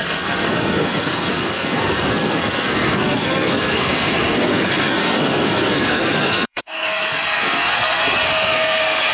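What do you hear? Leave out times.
Jet engines of a twin-engine airliner (a Boeing 787) passing low on final approach.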